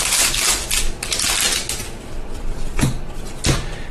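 Foil trading-card pack wrappers (2014 Panini Certified football) crinkling as they are torn open and handled, strongest in the first second and a half. Two short clicks follow about three seconds in.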